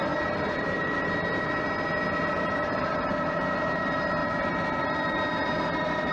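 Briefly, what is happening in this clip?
Turbine tour helicopter in flight, heard from inside the cabin: a steady engine whine with several held tones over the rushing noise of the rotor and airflow.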